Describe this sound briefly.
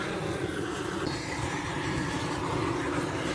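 Gas torch burning with a steady rushing noise as its flame singes the hair off a cow's head.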